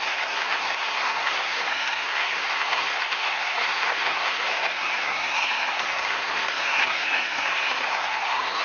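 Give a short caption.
Studio audience applauding and cheering after a dance.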